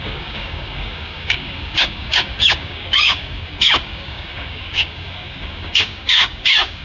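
Series of about ten short, harsh animal calls, a quick run of them about a second in, a couple more in the middle and three in fast succession near the end.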